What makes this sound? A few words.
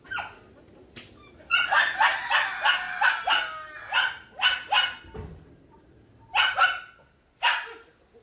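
rooster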